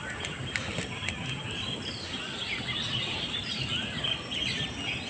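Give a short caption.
Outdoor ambience: small birds chirping now and then over a steady high-pitched hiss, with a few faint clicks.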